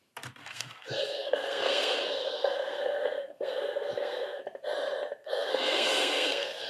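Steam iron hissing as it presses a seam allowance open, in three bursts of steam of a couple of seconds each.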